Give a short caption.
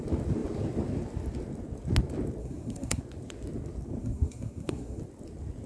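Wood campfire burning, with scattered sharp crackles and pops over a low rushing rumble.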